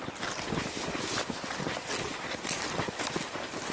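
A colt's hooves walking on grass and dirt: an irregular run of soft footfalls, mixed with a person's footsteps.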